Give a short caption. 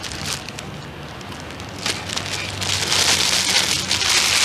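Bubble wrap and a thin plastic bag crinkling and rustling as they are handled and pulled off a camera lens.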